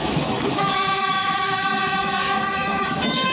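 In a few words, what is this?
shawm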